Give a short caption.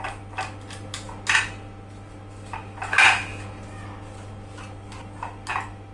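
A fork scraping and knocking against a ceramic plate while mashing boiled potato, in short irregular strokes.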